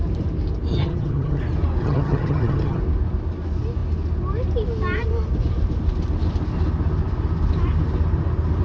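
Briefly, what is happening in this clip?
Leyland Leopard PSU3 coach's underfloor diesel engine running on the move, heard inside the saloon as a steady low drone, with passengers chatting over it.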